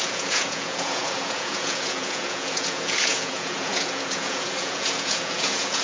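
Spray-paint work on a painting: several short hisses and rustles, scattered through, the strongest about two and a half seconds in, over a steady low hum.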